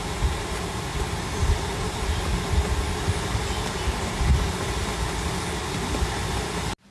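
Wind buffeting a phone's microphone: a loud, continuous rushing noise with an irregular low rumble that gusts up and down, cutting off abruptly near the end.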